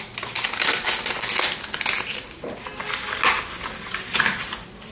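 Paper rustling and crinkling as a paper bill and card inserts are handled, with scattered light ticks and a couple of sharper clicks, one about three and a half seconds in and one near the end.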